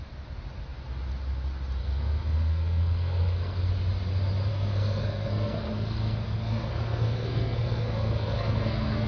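Diesel locomotives of a Florida East Coast freight train approaching, a deep steady engine drone that swells about a second in and then holds loud.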